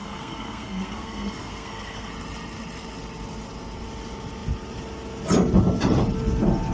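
Stationary straw baling machine running with a steady electric hum. About five and a half seconds in, a much louder, irregular clattering and rattling starts and keeps going.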